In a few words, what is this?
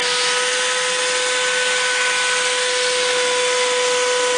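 vacuum cleaner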